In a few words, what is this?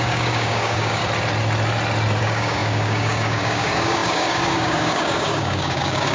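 truck engine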